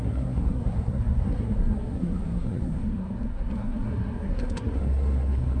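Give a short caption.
Truck's diesel engine running steadily under way, heard from inside the cab over road noise.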